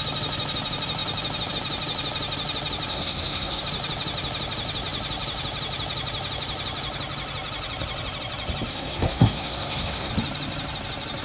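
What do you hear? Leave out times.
LEGO Power Functions electric motor driving small pneumatic pumps, a steady high whir with mechanical chatter as it pumps air into the pneumatic tank.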